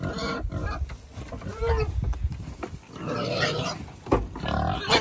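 Vietnamese potbelly pigs grunting, several short grunts spread through the moment.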